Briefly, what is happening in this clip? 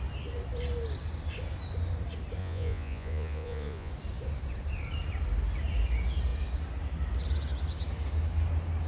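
Small songbirds chirping.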